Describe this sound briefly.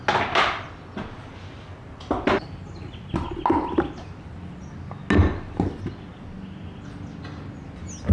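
Kitchen handling sounds while scooping flour.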